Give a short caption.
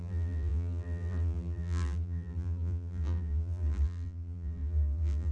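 Komatsu PC200 excavator's diesel engine running steadily with a deep rumble.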